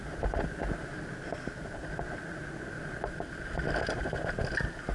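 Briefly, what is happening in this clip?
Mountain bike rattling over a rough forest trail, its tyres rolling over roots and dirt, with frequent sharp knocks from the bike.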